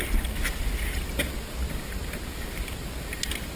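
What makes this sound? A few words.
water splashing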